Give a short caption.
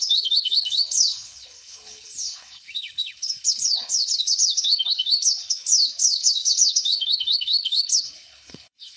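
A white-eye (pleci) singing: long, loud bursts of rapid, high twittering trills, broken by short pauses.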